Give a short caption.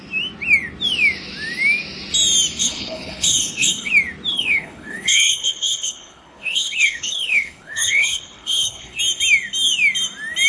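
Female green-winged saltator (trinca-ferro, Saltator similis) calling: a rapid run of short sliding whistle notes mixed with higher chirps, in long bursts broken by brief pauses. It is the female's call soliciting mating, used to get males singing.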